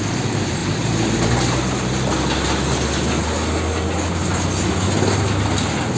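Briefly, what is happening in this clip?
Isuzu FTR car-carrier truck driving past: its diesel engine runs with a steady low hum under a constant rush of road and tyre noise.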